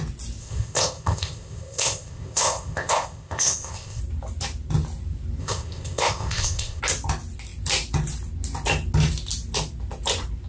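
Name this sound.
slime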